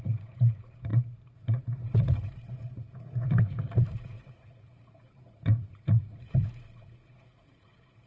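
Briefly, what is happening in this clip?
Knocks, thumps and rattles from crew and gear moving about in a small wooden-floored sailing dinghy, picked up through the hull with a low rumble.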